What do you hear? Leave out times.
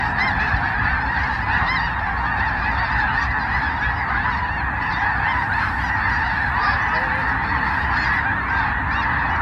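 A huge flock of snow geese calling in flight: a steady, dense din of countless overlapping honks.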